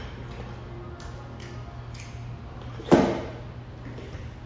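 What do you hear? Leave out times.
Barbell collar and bumper plates handled on a steel barbell sleeve: a run of irregular metal clinks and clanks.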